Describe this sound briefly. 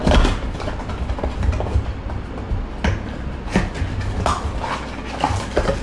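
A cardboard trading-card blaster box being handled and opened, with foil card packs sliding out.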